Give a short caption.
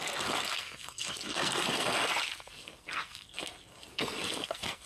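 Shallow, muddy canal water splashing and sloshing in a series of separate bursts as a person wades in rubber boots and works with his hands.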